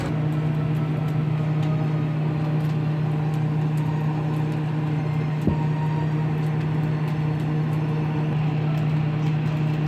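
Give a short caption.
A steady low machine hum, such as a small motor or fan running.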